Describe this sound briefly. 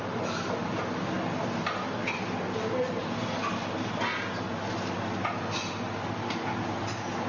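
Newspaper rustling and crumpling as sheets are pressed down over a pot, over a steady low mechanical hum of kitchen equipment.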